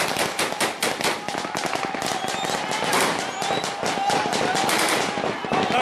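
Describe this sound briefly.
Many automatic rifles fired into the air in celebration.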